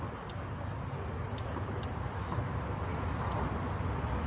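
Outdoor ambience at a tennis court: a steady low rumble, with a few faint sharp ticks scattered through it.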